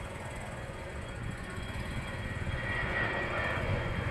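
Jet airliner's engines at takeoff power as it climbs out after takeoff: a deep rumble with a faint high whine, growing steadily louder.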